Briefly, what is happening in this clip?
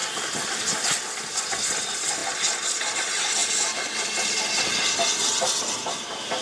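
British Railways Standard Class 9F 2-10-0 steam locomotive arriving.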